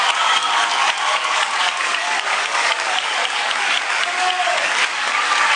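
Audience applauding, dense clapping, with a few voices calling out over it.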